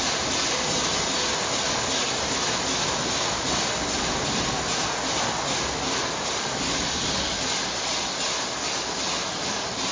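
Steam hissing loudly and steadily from 60163 Tornado, an LNER Peppercorn A1 Pacific steam locomotive, with a fast regular pulse running through the hiss.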